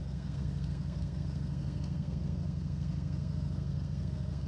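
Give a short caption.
Harley-Davidson Road King's V-twin engine running at low speed, a steady low rumble with a few gentle rises and falls in revs.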